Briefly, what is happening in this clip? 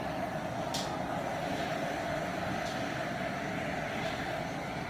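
Gas burner under a large crawfish boiling pot running with a steady roar, the seasoned water at a rolling boil. A few brief clicks sound over it.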